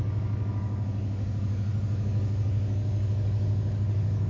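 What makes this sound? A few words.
locomotive engine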